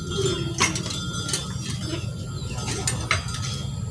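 Metal drum-stand hardware being handled and fitted together: a few scattered sharp clicks and knocks, the strongest about a second in and another just after three seconds, over a low steady hum.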